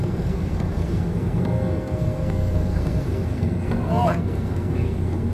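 A tour boat's engine running under way, a steady low drone heard inside the cabin.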